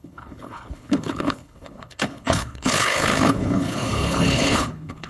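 A few clicks and knocks of tools being handled, then, about three seconds in, a cordless power tool runs steadily for about two seconds, driving a socket on a long extension to undo a transmission-mount bolt.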